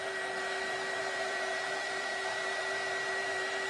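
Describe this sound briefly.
Craft heat tool drying wet paint.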